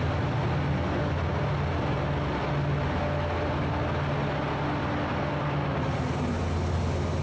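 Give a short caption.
Class 68 diesel-electric locomotive, with a Caterpillar V16 engine, approaching and running in alongside the platform.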